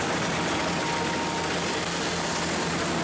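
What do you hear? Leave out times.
Kubota rice combine harvester running steadily under load as it cuts and takes in the rice, its engine hum mixed with the clatter of the cutting and threshing machinery.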